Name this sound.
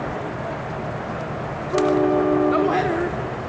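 train horn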